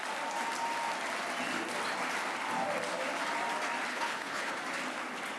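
Church congregation applauding, with steady massed clapping that tapers off near the end.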